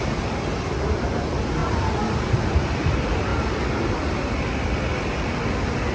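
Steady rushing background noise with no distinct events: the ambient din of a large enclosed hall.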